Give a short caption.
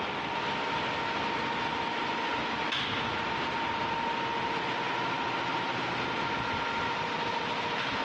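A 16-head high-speed computerized embroidery machine running, its heads stitching together in a dense, fast rattle.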